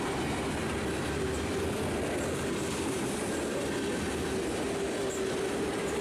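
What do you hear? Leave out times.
Freight train of covered hopper cars rolling past at trackside: a steady, loud rumble and clatter of steel wheels on rail.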